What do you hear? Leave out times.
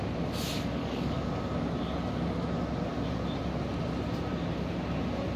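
Fire engine's diesel engine running in a steady low rumble.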